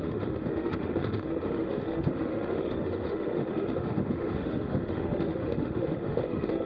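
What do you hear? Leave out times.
Steady rushing wind over the microphone of a camera mounted on a road bike moving at about 50 km/h, mixed with the rolling noise of the tyres on asphalt. It runs without a break, with a few faint ticks.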